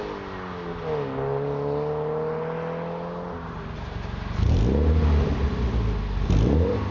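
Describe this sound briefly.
Toyota GT 86's 2.0-litre flat-four boxer engine breathing through a Milltek sport exhaust, revved in a series of quick blips that rise and fall sharply.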